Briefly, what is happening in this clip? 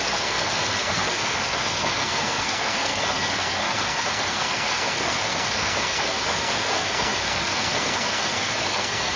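Steady, unchanging rush of running water flowing through a fish-farm trout pond.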